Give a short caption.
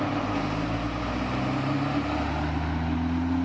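Vibroseis seismic truck running, a loud steady drone with several low tones, some rising slowly in pitch.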